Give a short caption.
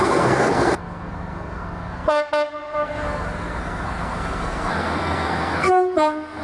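British diesel trains, among them a Class 66 freight locomotive, sounding two-tone horns again and again as they pass, with the rumble and rattle of the trains on the track between the blasts. Several separate passes follow one another with abrupt cuts, and most of the horn calls are short high-and-low two-note blasts.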